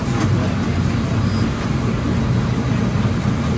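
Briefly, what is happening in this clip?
Steady low rumble of a bus heard from inside the passenger cabin.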